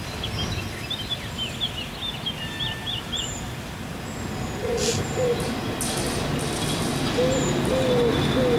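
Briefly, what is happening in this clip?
Small birds chirping and singing over a steady low outdoor rumble.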